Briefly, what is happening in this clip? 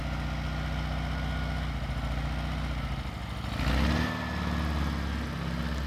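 Volkswagen 1.6 air-cooled flat-four engine on a trike, running at low revs with a steady throb.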